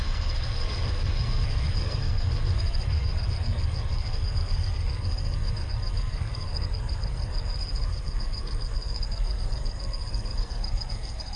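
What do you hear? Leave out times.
Low rumble of the departing Airbus A340-600's four Rolls-Royce Trent 500 engines, slowly fading into the distance.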